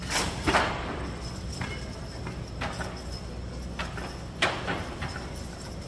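A draft horse team lunging into a sled weighted with concrete blocks: the hitch and harness chains snap taut and the sled lurches. A loud clatter comes about half a second in, followed by single sharp clanks roughly once a second, over a steady low hum.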